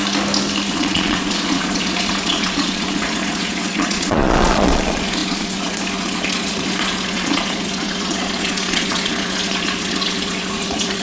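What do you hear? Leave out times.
Coolant draining from a Series 2 E-Type Jaguar's opened radiator drain tap into a plastic bucket, a steady run of pouring water, over a steady low hum.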